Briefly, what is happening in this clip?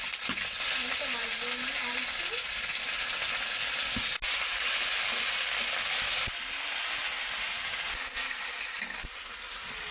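Food frying in hot oil in a metal wok, sizzling, with a metal spatula stirring and scraping against the pan.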